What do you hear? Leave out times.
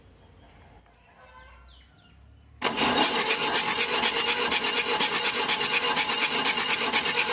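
Mahindra CJ500D's B275 four-cylinder diesel engine turning over on its starter motor for a compression test, with a gauge screwed into cylinder four's injector port.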